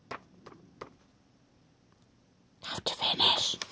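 Pages of a paper notebook turned by hand: a few faint ticks in the first second, then a loud rustle and flutter of paper near the end.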